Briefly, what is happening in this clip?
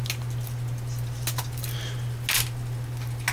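Scattered light clicks and knocks of a clear plastic jumper-wire box being handled and set down.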